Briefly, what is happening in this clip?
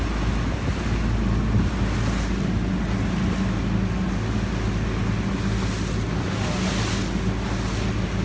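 Wind buffeting the microphone over splashing, slapping water.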